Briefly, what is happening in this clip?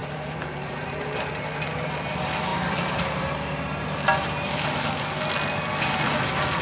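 A Kubota KX71 mini excavator's diesel engine running steadily while its hydraulic brush-mulcher head spins with a high whine, crackling and snapping as it shreds scrub and grass.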